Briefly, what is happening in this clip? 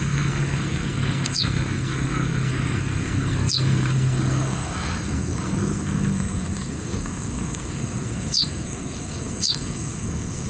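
Fledgling Eurasian tree sparrow calling for its parent.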